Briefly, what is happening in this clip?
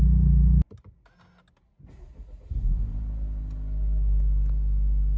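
Honda Civic Type R FL5's turbocharged 2.0-litre four-cylinder idling after cold starts through a resonator-deleted, straight-piped exhaust, in several short clips from behind the car and from inside the cabin.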